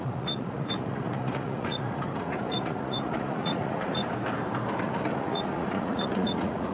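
G-scale model freight train with all-metal wheels rolling over garden-railway track: a steady rumble with irregular light clicks as the wheels cross the rail joints.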